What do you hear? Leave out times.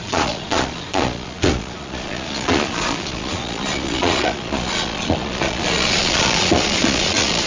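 Meat cleaver chopping on a plastic cutting board.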